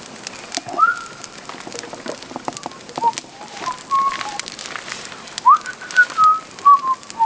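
A person whistling a short tune of held and sliding notes, ending on a falling run. Sharp crackles and snaps from the campfire come throughout.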